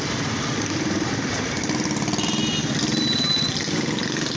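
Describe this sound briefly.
A small engine running steadily.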